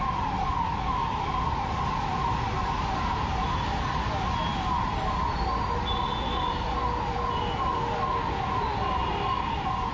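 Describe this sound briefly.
Emergency vehicle siren in fast yelp mode.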